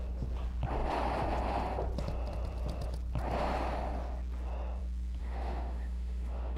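A person breathing audibly, a slow in-and-out about every two seconds, over a steady low hum.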